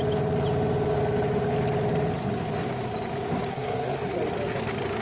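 Outboard motor of a small riverboat running steadily at low speed, a constant low hum with a steady drone above it. About two seconds in it gets a little quieter as the higher drone fades.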